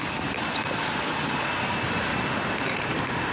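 Steady noise of a car on the road, with a couple of faint clicks about half a second in.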